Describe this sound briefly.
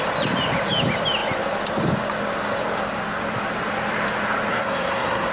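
Small birds chirping in short bursts over a faint steady background, while a diesel locomotive hauling tank wagons approaches in the distance.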